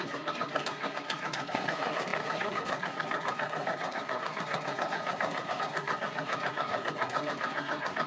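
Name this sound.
stationary engine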